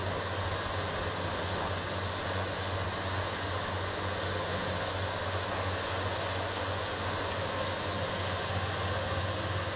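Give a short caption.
Large diesel engines of a Hitachi hydraulic excavator and a Komatsu 405 rigid dump truck running steadily in a steady low drone.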